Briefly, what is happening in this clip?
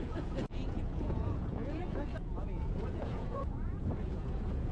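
Wind buffeting the microphone with a steady low rumble, over the indistinct chatter of people around.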